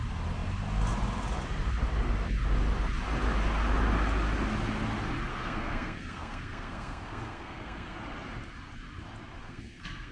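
A motor vehicle passing on a wet street: a deep rumble and tyre hiss swell over the first few seconds and fade away after about five seconds.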